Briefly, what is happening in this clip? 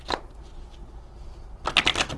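A deck of oracle cards being shuffled by hand.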